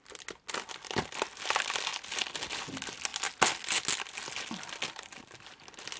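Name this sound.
packaging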